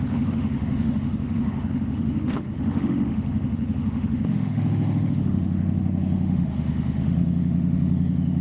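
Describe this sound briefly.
A pickup truck's engine running steadily close by as it backs a boat trailer down a ramp.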